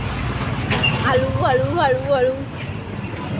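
Steady low rumble of vehicle engines in street traffic, with a woman's voice talking over it for a couple of seconds.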